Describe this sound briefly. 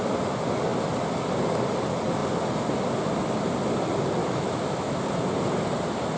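Steady rush of fast-flowing water, a stream spilling over a small cascade among reeds, with no change in level throughout.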